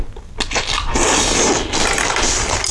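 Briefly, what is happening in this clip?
A person biting and chewing food close to the microphone, with a rapid run of small sharp clicks from the chewing.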